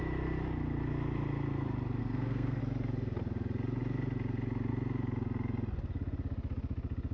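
ATV engine running as the quad is ridden across mud, its pitch shifting with the throttle, with a steady high whine alongside. About two-thirds through, the whine stops and the engine drops to an evenly pulsing idle.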